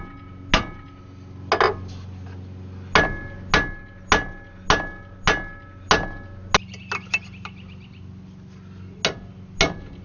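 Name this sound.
hammer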